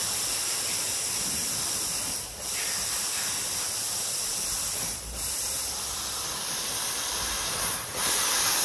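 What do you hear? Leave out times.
Fiber laser cutting machine cutting stainless steel sheet.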